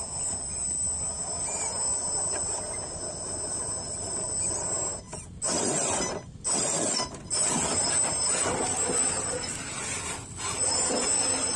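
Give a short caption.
Scale RC rock crawler's electric motor and drivetrain whining steadily as it crawls over boulders.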